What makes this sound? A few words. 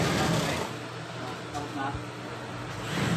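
sewing machine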